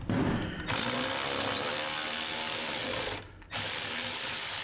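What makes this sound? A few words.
ratchet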